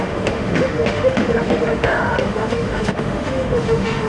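Voices of people outdoors, with a quick run of sharp taps, about three a second, in the first two seconds and a short call about halfway through.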